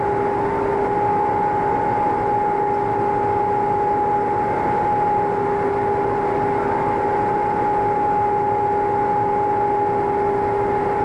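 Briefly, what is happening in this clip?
Steady mechanical hum with a constant pitched tone, unchanging throughout.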